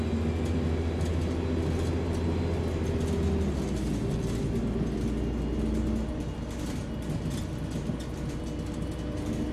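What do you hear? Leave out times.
Volvo Olympian double-decker bus's diesel engine heard from inside the passenger saloon as the bus pulls away and accelerates, its note climbing.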